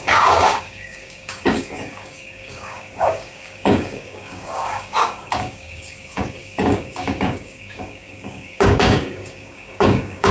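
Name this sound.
wooden spoon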